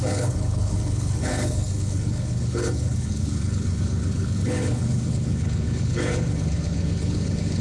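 Freight train of refrigerated boxcars rolling past with a steady low rumble, its wheels clanking every second or two over the rail joints and crossing.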